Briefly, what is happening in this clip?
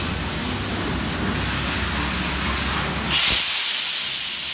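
Car-wash hose spraying soapy water over a car's rear and windows: a steady hiss with a low hum underneath.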